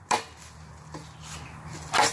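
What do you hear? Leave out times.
Saw-backed machete working a wooden stick.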